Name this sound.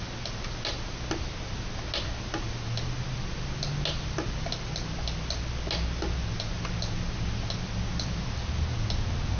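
computer mouse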